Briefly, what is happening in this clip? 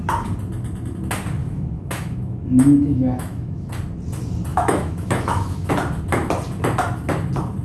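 Table tennis rally: the plastic ball clicking off the rubber paddles and bouncing on the table, a rapid run of sharp ticks in quick alternation with short breaks between exchanges.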